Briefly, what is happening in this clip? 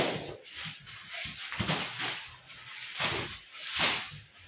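Plastic packaging and bubble wrap crinkling and rustling in irregular bursts as it is handled and pulled off office chair parts.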